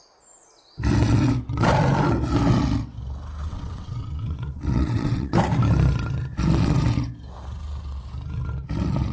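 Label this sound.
jaguar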